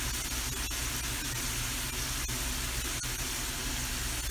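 Ground beef with sliced onions and peppers sizzling in olive oil in a hot stainless steel skillet: a steady hiss with a few faint crackles.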